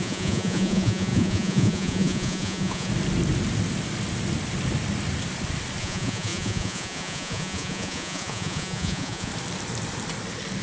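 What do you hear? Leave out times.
Strong cyclone wind gusting, buffeting the microphone with a low rumble that swells and fades, over a steady hiss of wind through trees and wires.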